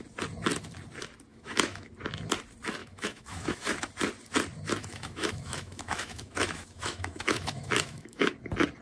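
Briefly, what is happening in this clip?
Dry cornstarch chunks being chewed close to the microphone.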